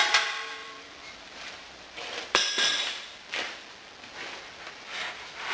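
Metal moulding flask knocked against the steel pan of a sand muller to shake a fresh cast-iron casting out of its sand mould. A sharp clang that rings for about a second at the start, a second hard knock about two and a half seconds in, then a few softer knocks and clatters as the sand breaks away.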